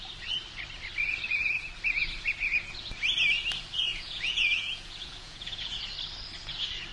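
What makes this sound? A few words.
bird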